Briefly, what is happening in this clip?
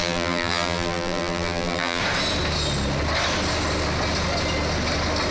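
Hitachi hydraulic excavator's diesel engine running as the machine travels on its tracks.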